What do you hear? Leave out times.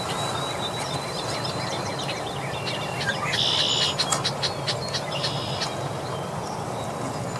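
Outdoor spring woodland-edge ambience: small birds singing and calling.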